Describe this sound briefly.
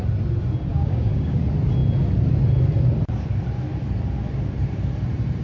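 Busy street-market ambience: motorbike engines running and passing, swelling and fading, with people talking in the background.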